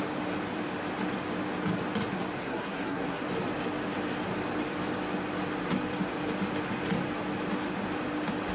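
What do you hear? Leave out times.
Kitchen knife scraping the hard, scute-like ridge off the side of a smooth flutemouth, giving a few sharp ticks scattered through over a steady low hum.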